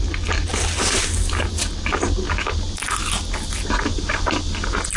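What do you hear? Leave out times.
Close-miked chewing of crunchy chocolate snacks: wet mouth sounds with scattered crunches and small clicks.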